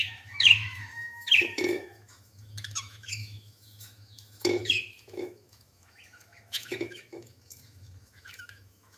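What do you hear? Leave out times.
Budgerigars chirping and chattering in many short calls.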